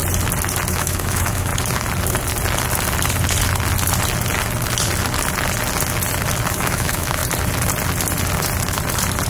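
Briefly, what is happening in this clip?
Steady rain falling on hard surfaces, with a dense scatter of close drop ticks over an even hiss and a low steady hum underneath.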